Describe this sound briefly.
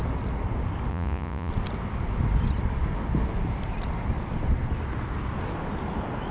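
Steady wind buffeting the microphone, a low uneven rumble with a few faint ticks.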